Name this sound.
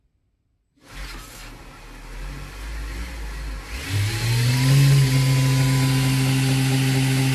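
belt grinder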